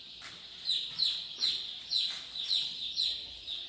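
A large brood of young chicks peeping: a steady high chorus with loud, short, falling peeps about twice a second.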